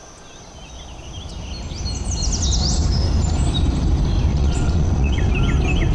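Birds chirping in quick runs of short falling notes, over a steady high insect drone and a low rumble, all fading in from near silence and growing louder.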